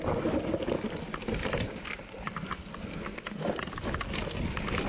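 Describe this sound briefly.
Enduro mountain bike riding down a dirt forest trail: tyres rolling over dirt and leaves while the bike rattles and clatters over bumps in a dense run of clicks and knocks, over a low rumble.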